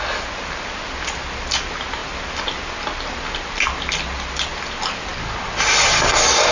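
Close-mic chewing of a soft meatball, with scattered wet mouth clicks. About five and a half seconds in comes a loud wet sound lasting about a second as another sauce-coated meatball goes into the mouth.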